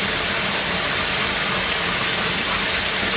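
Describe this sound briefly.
Cold water pouring from an overhead rain shower head, the spray splashing on a person's body and the tiled floor.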